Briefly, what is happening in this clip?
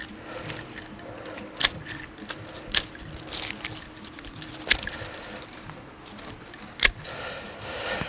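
Hand pruning shears snipping grapevine canes.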